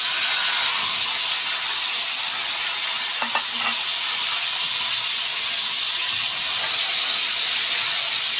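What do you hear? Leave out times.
Whole butterflied chicken hitting hot annatto oil in a wok.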